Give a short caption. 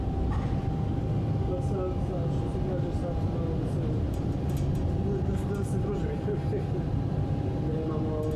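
Tram running along street track, heard on board: a loud, steady low rumble of the running gear with a constant thin whine.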